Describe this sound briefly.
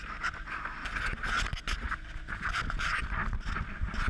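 Close scraping, rubbing and knocking of a handheld action camera being handled, over the steady low drone of a boat's engine.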